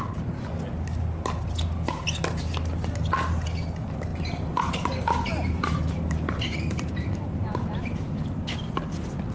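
Pickleball paddles hitting plastic balls on nearby courts: irregular sharp pops at uneven spacing, sometimes several close together, over a steady low hum.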